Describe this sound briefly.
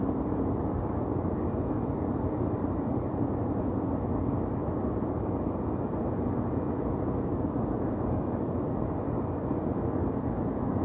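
Steady low rumble of downtown city traffic ambience.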